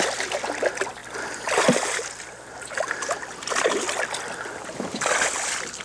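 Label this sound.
fish splashing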